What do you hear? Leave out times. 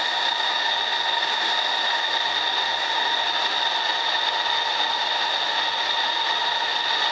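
Saito T2DR twin-cylinder model steam engine running under steam from its gas-fired boiler.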